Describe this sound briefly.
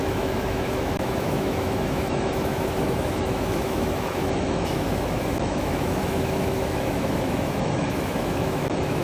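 Chamomile processing line running: conveyor belts, electric motors and a sorting machine give a steady mechanical hum with a faint held whine.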